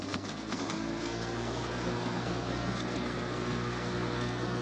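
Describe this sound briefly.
Battery-powered walk-behind lawn mower running steadily as it is pushed through dry grass and weeds: a motor hum with the rush and crunch of cut grass.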